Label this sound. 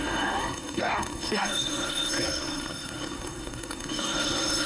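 telephone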